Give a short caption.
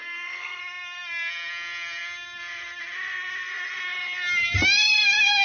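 Domestic cat yowling (caterwauling).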